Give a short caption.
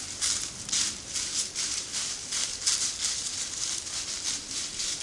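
Crackling rustle of dry forest leaf litter: a dense, irregular run of short, high crackles that keeps on steadily.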